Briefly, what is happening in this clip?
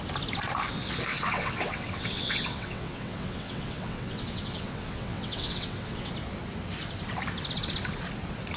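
Outdoor pond-side ambience.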